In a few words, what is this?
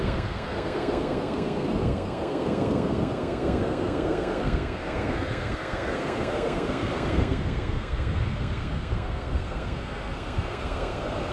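ocean waves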